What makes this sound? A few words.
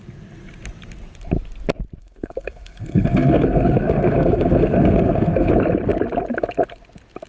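scuba breathing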